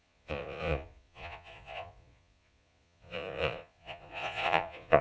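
Metal dog chains jingling and clinking as they are lifted and dropped in and around a metal box, in four bursts with short pauses between.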